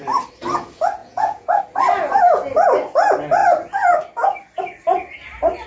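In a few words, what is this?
puppy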